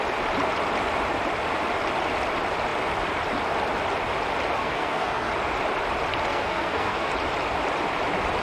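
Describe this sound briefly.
Shallow Mohawk River water running over rocks and riffles: a steady rushing babble with no change.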